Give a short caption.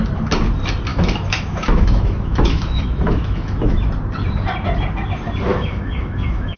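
Irregular knocks and clatter of footsteps and work on a plywood loft floor, over repeated high bird calls.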